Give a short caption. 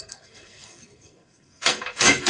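Sharp clicks and clinks of things being handled on a glass-topped table, including a metal nail set down on a ceramic plate. A few light taps come first.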